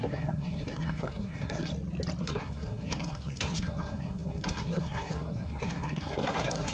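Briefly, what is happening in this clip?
Water dripping and splashing around a small fishing boat, with many small irregular ticks and clicks, over a steady low hum.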